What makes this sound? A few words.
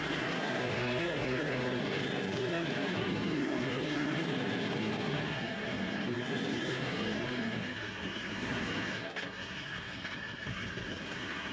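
ute engine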